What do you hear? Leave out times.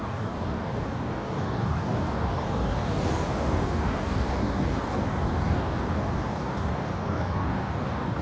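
Car driving on a freeway heard from inside: a steady low rumble of engine and tyres with a faint hum.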